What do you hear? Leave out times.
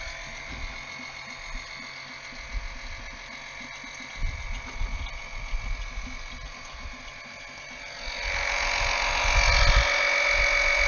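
A 12-volt electric oil extractor pump switches on abruptly and runs with a steady motor whine while it draws engine oil up through the dipstick tube.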